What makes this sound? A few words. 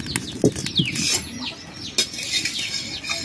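bird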